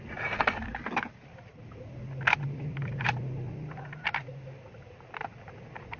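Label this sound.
handling noise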